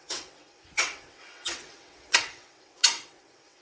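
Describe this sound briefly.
Meat cleaver chopping bong (beef shank) on a round wooden chopping block.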